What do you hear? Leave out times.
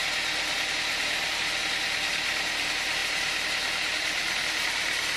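Band sawmill running steadily with the blade turning idle, not yet cutting, as a teak log is set on the carriage.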